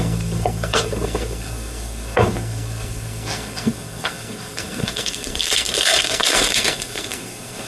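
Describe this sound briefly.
Trading-card hobby box and its wrapped pack being opened by hand: plastic wrapper crinkling and tearing, with cardboard and cards handled.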